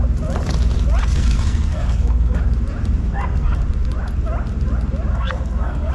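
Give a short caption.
A small flock of quail feeding, giving many soft, short chirping contact calls, with light pecking taps on concrete. A steady low hum runs underneath, and a few brief hissing rustles come through.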